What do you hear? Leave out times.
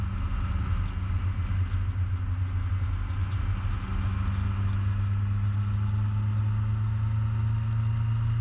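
Yamaha FJR1300 motorcycle's inline-four engine running steadily under way, a loud low drone over wind and road noise.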